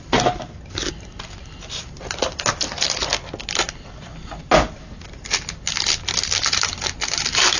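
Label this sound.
card pack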